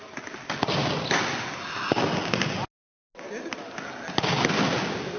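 A futsal ball being kicked and bouncing on a wooden sports-hall floor, its sharp knocks echoing in the large hall over a dense, noisy background. The sound cuts out at the start and again about two and a half seconds in.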